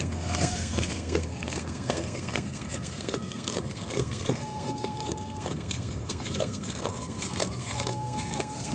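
A goat tearing off and chewing fresh green leaves: faint, irregular crinkling and crunching clicks.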